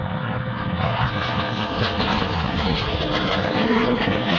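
Red Arrows BAE Hawk T1 jets with Rolls-Royce Turbomeca Adour turbofans flying a display, heard as a steady, loud rush of jet noise.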